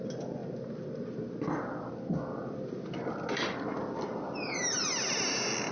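Hotel room door being worked open: a few sharp clicks and knocks from the latch and lock, then a high scraping hiss for about a second as the door swings open, cutting off suddenly.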